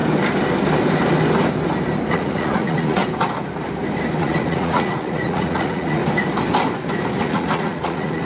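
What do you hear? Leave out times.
Truck-mounted borewell drilling rig at work: its engine running steadily while the drill pipe turns down into the ground, with a constant clatter and irregular metallic clanks from the rig.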